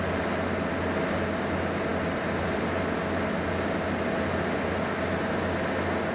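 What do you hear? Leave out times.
Sightseeing boat's engine running steadily underway, heard on board as an unchanging drone with a fixed low hum.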